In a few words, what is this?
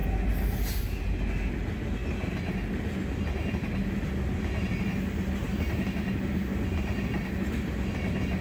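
freight train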